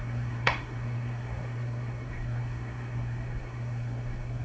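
Steady low hum, with one sharp click a little under a second in.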